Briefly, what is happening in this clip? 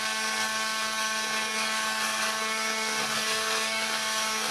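Oscillating multi-tool switched on.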